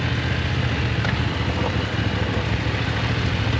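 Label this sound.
motorcycle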